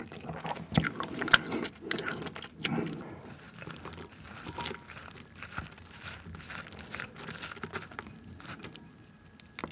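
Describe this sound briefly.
Close-miked eating sounds: sipping pork gukbap (Korean pork and rice soup) broth from a wooden spoon, chewing, and the scrape and clink of the spoon against the ceramic bowls.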